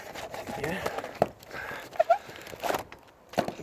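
Handling noise as a plastic tray and kitchen scales are moved about on a slatted wooden table: a few short, sharp knocks and clicks spaced out over the seconds.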